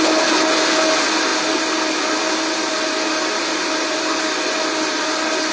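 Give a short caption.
Countertop blender running steadily as it blends cauliflower queso.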